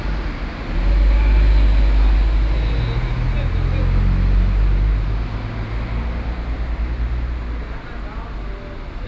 at the roadside, Traffic Sound
Sony PCM D50+ Soundman OKM II